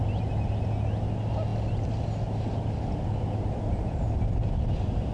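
A bird calling in a quick series of short, hooked notes, fading out about halfway through, over a steady low rumble.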